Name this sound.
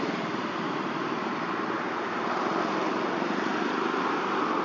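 traffic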